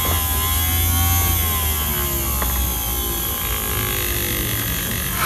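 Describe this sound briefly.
Small DC motors of a kit-built laser projector running with a low hum and whir, their pitch wavering up and down as the control knobs are turned.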